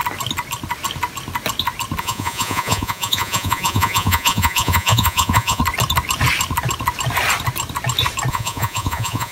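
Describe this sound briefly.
Two small beam-type Stirling hot-air engines running together.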